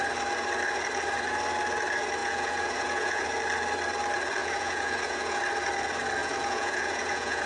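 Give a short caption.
Electric stand mixer running with its dough hook turning through flour and oil for bread dough.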